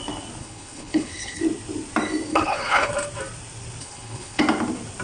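A perforated steel skimmer knocking and scraping against a frying pan and a steel colander as fried snacks are lifted out of the oil: a few scattered short clinks and scrapes, the clearest about two seconds in and again near the end.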